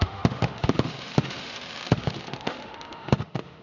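New Year's fireworks display: a dozen or so sharp bangs at irregular intervals from aerial shells bursting, over a continuous crackle.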